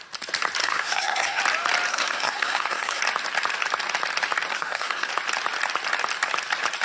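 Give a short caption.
Concert audience applauding.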